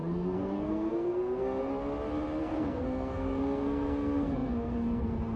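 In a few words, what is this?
motorcycle engine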